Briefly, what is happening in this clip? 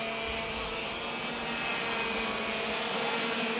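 Racing kart engines running at high revs as karts lap the circuit, a steady buzzing drone whose pitch rises and falls a little.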